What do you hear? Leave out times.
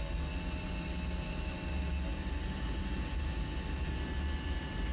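Milltronics Partner 1G CNC vertical machining center running its spindle with no tool in it: a steady electric whine over a low hum.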